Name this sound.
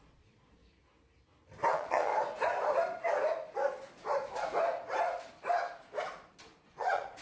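dog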